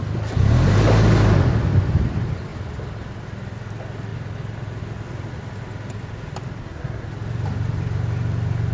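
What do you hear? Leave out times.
Vehicle engine running with a steady low hum as it creeps along at a few miles an hour.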